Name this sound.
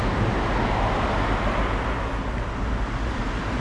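vehicle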